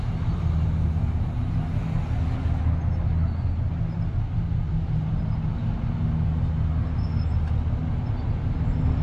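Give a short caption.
Heavy diesel engine of earthmoving machinery running steadily, its engine note rising and falling repeatedly as it works under load.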